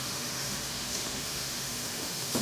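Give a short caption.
Oil sizzling steadily around wheat-dough rolls frying in a pan, as they are lifted out with a slotted spoon.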